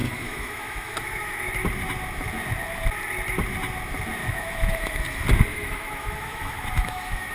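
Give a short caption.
Stunt scooter rolling over wooden skatepark ramps, heard close up from a camera on the rider, with a rolling rumble and repeated knocks and clatter from the wheels and deck on the wood.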